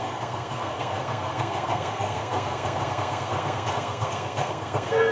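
Low, steady rumble of an approaching rail maintenance vehicle. About a second before the end, a Japanese level-crossing warning bell starts ringing, about two dings a second.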